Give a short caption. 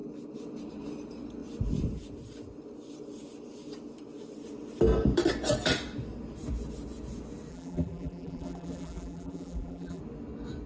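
Clicks, knocks and clatter of hard plastic and metal kitchen appliances being handled and wiped on a countertop.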